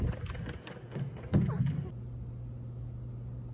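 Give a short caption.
Self-balancing hoverboard rolling across a tiled floor: a steady low hum.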